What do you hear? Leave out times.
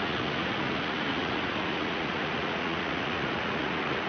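Fast, turbulent mountain stream rushing over rocks and boulders: a steady, even roar of white water.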